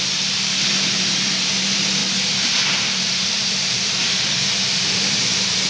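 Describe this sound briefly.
Fiberglass spray-up equipment running: a steady rush of compressed air over a constant low hum.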